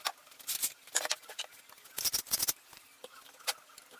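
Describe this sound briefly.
Wooden pallet boards knocking and scraping as they are handled and set down on a workbench: a run of short sharp knocks and clicks.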